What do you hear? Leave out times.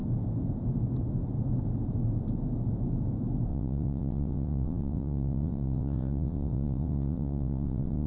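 Steady low rumble of a jet airliner's cabin in descent: engine and airflow noise heard from a window seat, with a thin high whine above it.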